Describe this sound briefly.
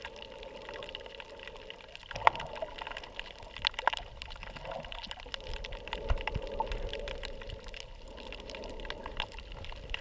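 Underwater sound picked up by a submerged camera: muffled, swelling and fading water noise with many scattered sharp clicks.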